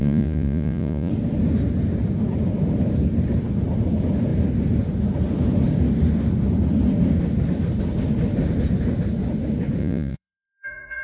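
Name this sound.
train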